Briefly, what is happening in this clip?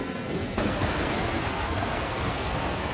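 Muddy flash-flood water rushing through a street, a steady churning noise.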